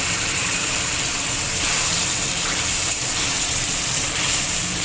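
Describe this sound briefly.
Hot mustard oil and spices sizzling steadily in a kadai after a splash of water is added, steam hissing off as the masala is cooked down.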